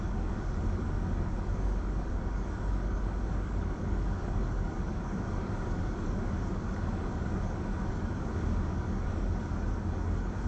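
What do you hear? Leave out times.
A car driving along with steady road and engine noise.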